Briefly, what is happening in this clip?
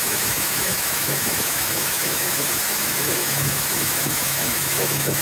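Shuttle boat under way on a lake: a steady rushing hiss of water and wind, over a low motor hum that fades in and out.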